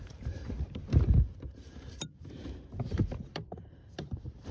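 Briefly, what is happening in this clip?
Irregular clicks and knocks of hands working on a car's clutch pedal assembly, with a gloved hand brushing close to the microphone.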